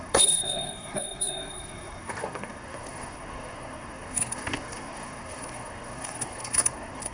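A small bell chimes once brightly about half a second in and rings on for about a second and a half, with a few lighter repeat strikes. Faint scattered clicks and scratches follow.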